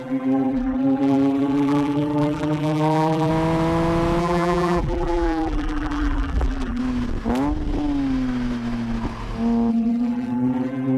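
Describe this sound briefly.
BMW M Coupe's straight-six engine pulling hard, heard from inside the cabin. The revs climb in long pulls through the gears.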